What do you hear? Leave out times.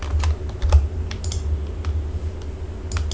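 Computer keyboard keys and mouse buttons clicking sporadically over a steady low hum, with a few louder knocks.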